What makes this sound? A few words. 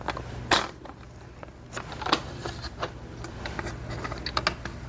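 handling noise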